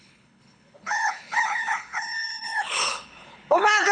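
A rooster crowing, beginning about a second in: a few short clipped notes, then one long held note. A second rising call starts near the end.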